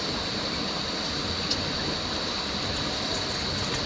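Steady rushing of flowing water, with a constant thin high tone over it.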